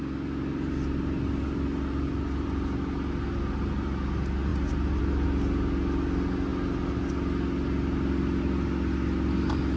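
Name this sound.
mechanical hum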